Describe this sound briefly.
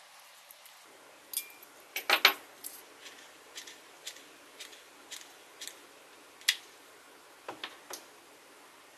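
Handling noise from small hard parts: scattered sharp clicks and clatters as a laser-cut plywood motor mount and hot glue gun are handled.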